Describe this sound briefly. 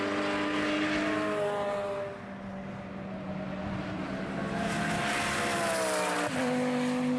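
Straight-piped V10 engine of an Audi R8 LMS Ultra GT3 race car at racing speed, its pitch climbing and dropping in steps with the gear changes.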